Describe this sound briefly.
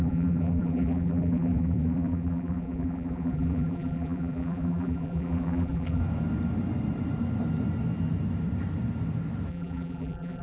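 Tram running along its line, heard from inside the car.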